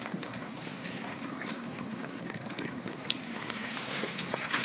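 Water boiling in the open outlet pipe of a solid-fuel boiler: faint bubbling and spitting crackle. The water in the boiler has come to the boil at about 100 degrees.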